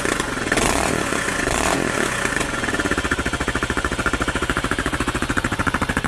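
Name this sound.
motorcycle exhaust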